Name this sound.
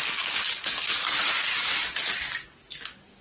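plastic bag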